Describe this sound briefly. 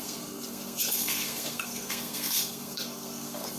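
Ice cubes clinking and knocking in a drinking glass as it is handled and set down, a scattered run of short clinks.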